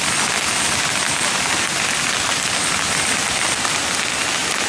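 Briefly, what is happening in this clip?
Steady rain falling.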